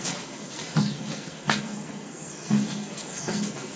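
Footsteps on a concrete garage floor, a knock about once a second, with a few short high bird chirps from outside in the second half.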